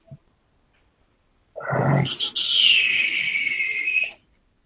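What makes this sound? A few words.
speech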